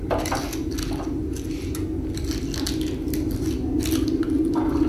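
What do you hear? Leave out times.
Small cups and dishes clinking and knocking as they are handled and set down on a table, a dozen or so scattered strikes, over a steady low hum.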